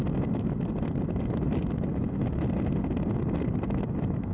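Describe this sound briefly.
Wind buffeting the microphone of a camera on a moving vehicle, over the low rumble of the vehicle driving uphill. A steady, even noise, heaviest in the low range.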